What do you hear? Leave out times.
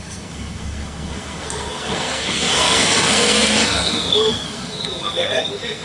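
A motor vehicle passing.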